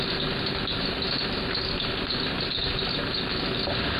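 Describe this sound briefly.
Onions sautéing in hot oil in a frying pan, sizzling steadily with a few faint crackles.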